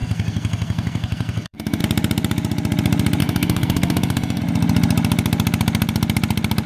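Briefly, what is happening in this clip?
Single-cylinder diesel engine of a walk-behind two-wheel tractor running loud with a rapid, even exhaust beat while it plows, working under load.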